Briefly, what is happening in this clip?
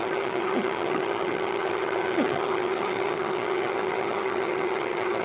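High-powered countertop blender purées warm scrambled eggs with cream and beef broth.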